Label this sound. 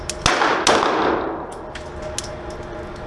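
pistol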